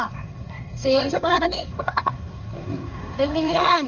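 Women's voices talking and calling out, ending in one long drawn-out vocal sound near the end, with a few short clicks in the middle.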